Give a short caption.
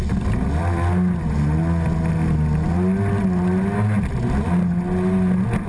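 Engine of a small motor craft running at speed on the water.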